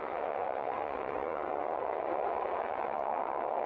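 Jet engines of a Boeing 787 Dreamliner running on the ground, a steady rushing roar that swells and eases slightly.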